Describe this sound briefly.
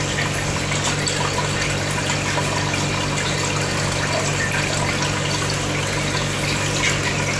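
Aquarium filter running: a faint, steady trickle of water over a low steady hum, with a few small ticks.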